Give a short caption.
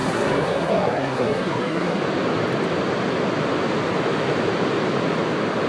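Ocean surf breaking on the beach, heard as a steady rushing noise, mixed with wind.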